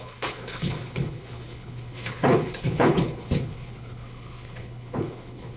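A string of irregular clicks and knocks, the loudest about two and a half and three seconds in, as a rifle's forward grip is taken off and the rifle is handled and set down in a foam-lined hard case.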